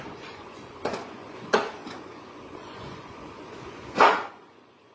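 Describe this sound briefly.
Heavy curved chopping knife striking raw green mangoes against a wooden block. There are five sharp chops at uneven spacing, and the last one is the loudest.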